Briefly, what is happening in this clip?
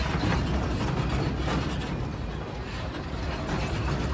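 Narrow-gauge Hokuriku Juki Kogyo diesel locomotive running under way with a train of empty cane wagons: a steady low engine drone under a constant rattle and clank of wheels and couplings on the light track.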